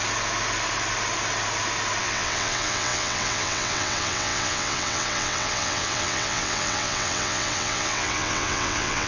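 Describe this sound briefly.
Light aircraft's piston engine and propeller droning steadily, heard from inside the cockpit.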